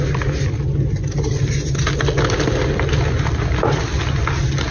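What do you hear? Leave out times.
Blocks of dyed gym chalk being crushed and crumbled between bare hands: irregular soft crunching and dry powdery rustling.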